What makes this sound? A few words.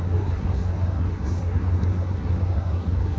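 car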